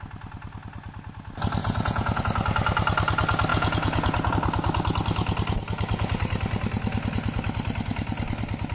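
Kubota SV140 single-cylinder diesel engine of a two-wheel walking tractor running steadily with a regular quick thudding beat as it pulls a trailer across a field. The engine grows much louder about one and a half seconds in and drops back near the end.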